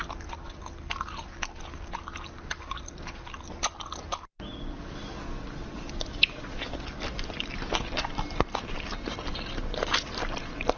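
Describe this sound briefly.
Close-miked biting and chewing of frozen green balls, with many sharp, crisp crunches.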